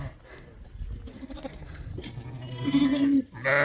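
Sheep bleating, a flock of ewes and lambs: one call tails off at the start, then after a quiet stretch two more bleats come about three seconds in, the second one louder.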